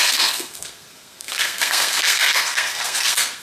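Rustling of a fabric bag as a hand rummages through it for a house key, in two spells with a short pause about half a second in.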